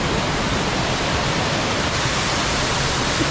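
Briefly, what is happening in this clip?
Waterfall cascading over rocks into a pool: a steady rush of falling water.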